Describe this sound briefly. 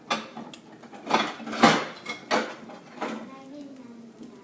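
Kitchen utensils and dishes clattering as they are handled.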